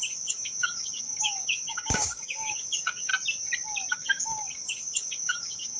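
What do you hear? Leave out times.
Free-range chickens and chicks peeping and calling softly while feeding, over a steady high insect drone.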